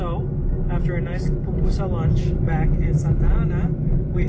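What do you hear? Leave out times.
Steady low road and engine rumble inside a moving car's cabin.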